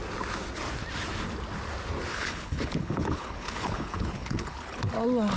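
Water sloshing around a fishing kayak, with wind on the microphone and a scatter of sharp knocks and clatter in the middle. Near the end a man's voice exclaims 'Allah' once, falling in pitch.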